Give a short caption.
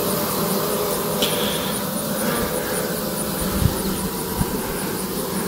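Honeybees buzzing faintly and steadily around an opened hive, with a few faint ticks.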